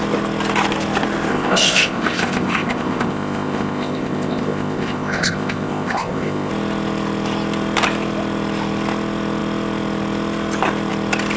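Skateboards knocking and clattering on concrete in scattered sharp clacks, over a steady hum.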